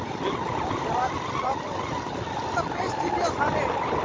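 Motorcycle riding along a desert track: a steady rush of wind buffeting the microphone over the engine and tyre noise.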